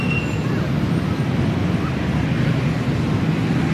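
Steady low outdoor rumble, with a short high chirp just after the start.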